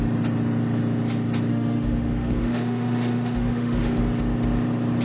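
Tow boat's engine running at a steady cruising speed, a constant drone, with water rushing in the wake and wind noise on top.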